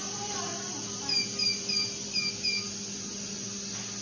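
A medical equipment alarm gives a quick run of five short, high beeps about a third of a second apart. Under the beeps are a steady hiss and a low hum.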